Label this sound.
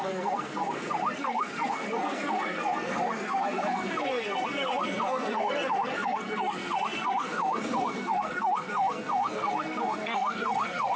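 siren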